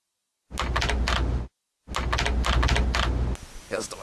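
Typing on a computer keyboard: two quick runs of keystrokes, the first about a second long and the second about a second and a half, with a short pause between.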